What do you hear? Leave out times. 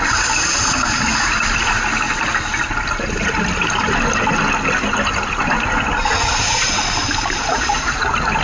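Scuba regulator breathing heard underwater through a GoPro housing.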